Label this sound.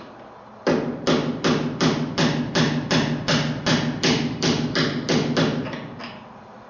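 hammer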